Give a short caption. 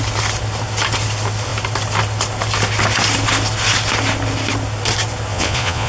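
Paper being handled: journal pages and loose paper pieces rustling and crinkling as they are lifted and turned, in scattered soft clicks and rustles over a steady low hum.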